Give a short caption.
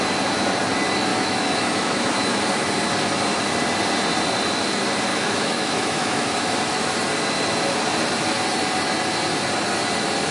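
Cast film extrusion line running: a steady mechanical whir with a thin, high, constant whine over it.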